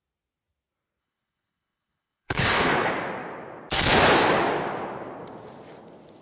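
Rifle fire and an exploding Tannerite target: two very loud blasts about a second and a half apart, the second louder, each followed by a long echoing rumble that fades slowly.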